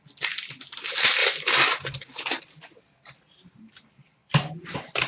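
Trading cards and their packaging being handled: a run of short rustling, crinkling bursts, loudest about one to two seconds in, with a few more near the end.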